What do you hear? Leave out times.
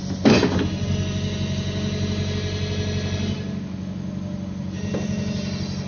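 JCB JZ 235 LC crawler excavator's diesel engine running steadily while the boom and bucket move, with a high whine that comes and goes.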